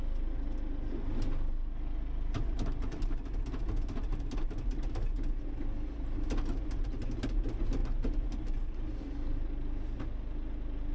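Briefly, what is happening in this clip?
John Deere tractor engine running steadily under load, heard from inside the cab, with frequent sharp clicks and knocks throughout as the front loader works.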